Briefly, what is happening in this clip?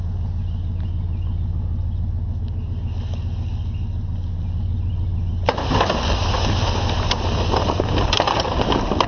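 Truck engine running with a steady low hum.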